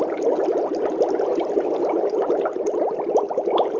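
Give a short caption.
Fish tank air bubbles streaming up and popping at the water's surface: a steady, dense bubbling made of many small pops.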